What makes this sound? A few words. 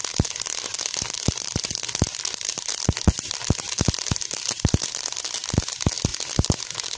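roasting seeds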